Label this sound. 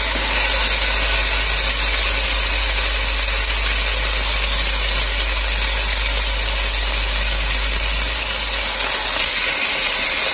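frying food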